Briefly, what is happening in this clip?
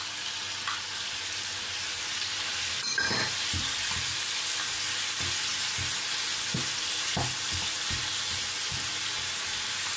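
Pork belly, onion and garlic sizzling steadily in a frying pan as soy sauce is poured in and the pieces are stirred with a wooden spatula.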